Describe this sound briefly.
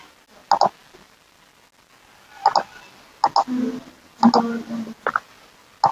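Computer mouse button clicking.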